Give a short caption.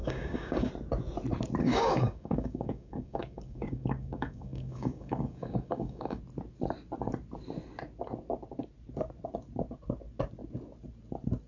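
Bernese mountain dog gnawing a bone: a long run of irregular crunching and cracking bites.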